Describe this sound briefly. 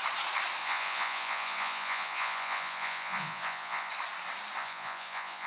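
Congregation applauding.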